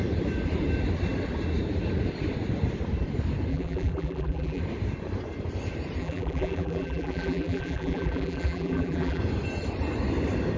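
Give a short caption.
Double-stack intermodal container cars of a freight train rolling past over the crossing with a steady, loud low rumble. Thin high tones come and go above it.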